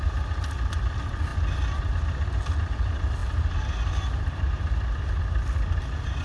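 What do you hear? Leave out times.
Massey Ferguson 35 tractor engine running steadily under load while pulling a two-furrow mounted plough through the soil.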